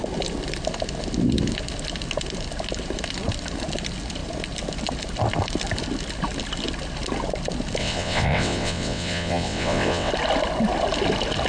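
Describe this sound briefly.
Underwater water noise picked up by a submerged camera.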